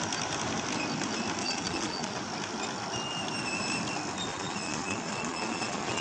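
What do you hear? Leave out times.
Model Class 68 diesel locomotive and its coaches running along the layout's track: a faint, steady rattle with light clicking of wheels on the rails.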